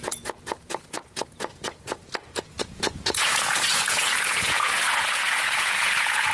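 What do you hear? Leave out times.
A large kitchen knife chopping a tomato on a wooden board.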